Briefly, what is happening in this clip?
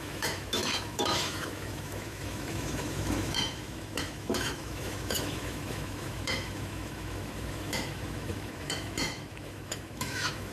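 Chopped tomatoes and onion frying in curry paste in a stainless steel pot, stirred with a slotted metal spoon.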